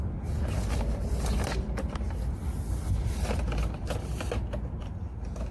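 Handling noise from the camera being lowered and repositioned: a few sharp clicks and knocks, the loudest about one and a half seconds in, with a dull thump about two and a half seconds in, over a low steady rumble.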